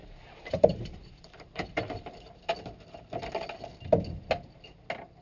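Scattered knocks, clicks and rustles of someone climbing into a VW T3 van's cab and handling the keys and controls, with the engine not yet running.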